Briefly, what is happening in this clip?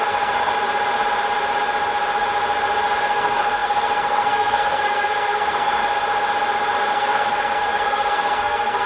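BGA rework machine's hot-air heater blowers running steadily during the reflow heating stage.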